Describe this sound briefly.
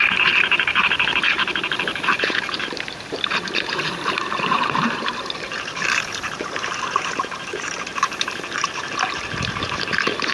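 Underwater sound on a coral reef.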